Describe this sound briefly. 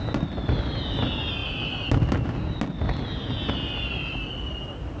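Festival fireworks: sharp bangs of bursting shells.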